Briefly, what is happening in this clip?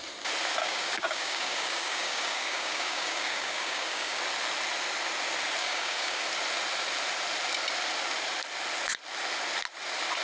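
Bacon, onion, shimeji mushrooms and asparagus sizzling steadily as they fry in olive oil in a camping cook pot.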